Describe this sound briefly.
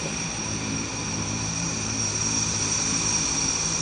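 The 18 electric motors and propellers of a Hexa eVTOL multicopter running on the ground, with a steady whine over a propeller hum.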